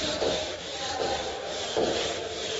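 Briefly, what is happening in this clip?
A cloth duster wiping chalk off a blackboard in a series of separate rubbing strokes.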